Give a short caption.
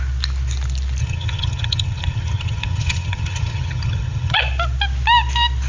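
Black-capped capuchin monkey chewing freeze-dried fruit crisps, with faint scattered crunches.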